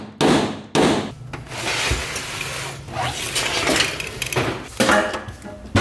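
Hammer blows on a chisel against the car body's sheet steel: three sharp metallic strikes about half a second apart. Then rustling and a few light knocks as a small plasma cutter and its cables are handled.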